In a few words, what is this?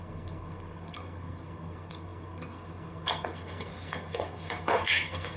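milk carton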